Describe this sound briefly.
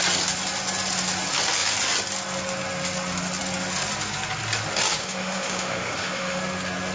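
Upright bagless vacuum cleaner running on carpet with a steady motor hum and airflow hiss. It is broken by sharp crackles and rattles as bits of debris are sucked up into the clear canister.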